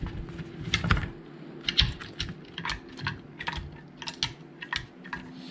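A Harris's hawk working a wooden food-puzzle toy: a run of irregular light clicks and knocks, several a second, as the wooden and plastic puzzle pieces are moved about.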